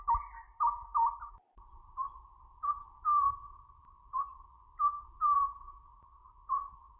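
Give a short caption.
An owl calling.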